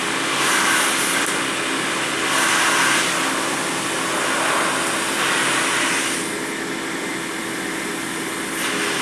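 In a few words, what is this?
ventilator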